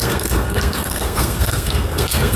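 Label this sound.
rat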